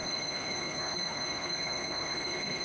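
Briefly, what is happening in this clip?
Kokusan CS77 basket centrifuge running steadily under its inverter-driven electric motor, a high steady whine with overtones over an even running noise.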